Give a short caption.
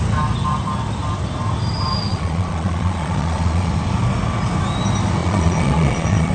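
Many motorcycles riding slowly past in a procession, their engines running together in a steady low rumble.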